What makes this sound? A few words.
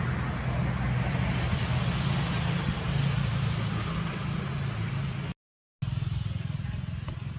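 ambient noise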